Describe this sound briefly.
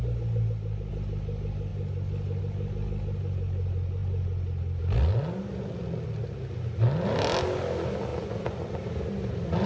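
Chevrolet Camaro V8 through an aftermarket MGmotorsport exhaust with an X-pipe.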